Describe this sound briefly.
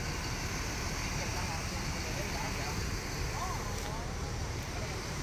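Steady low rumble of idling diesel bus engines, with scattered voices of people talking in the background.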